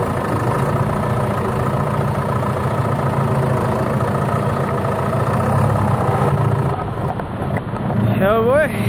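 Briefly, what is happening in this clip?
John Deere tractor's diesel engine running steadily, heard from the cab.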